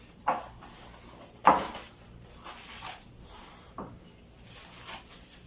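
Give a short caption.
Plastic cling film crinkling and rustling as it is handled over a glass bowl, with a few sharp crackles.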